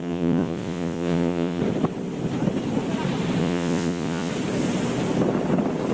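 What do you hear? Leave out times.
Wind rushing over the microphone aboard a fishing boat under way at sea, with waves washing along the hull and a steady engine hum underneath, loud and unbroken.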